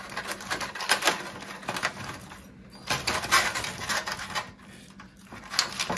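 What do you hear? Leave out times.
Knife and fork carving a grilled chicken that rests on a sheet of aluminium foil: the foil crinkles and crackles in irregular bursts.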